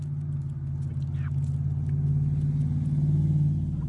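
A motor's steady low drone with a few overtones, growing louder through the middle and easing slightly near the end.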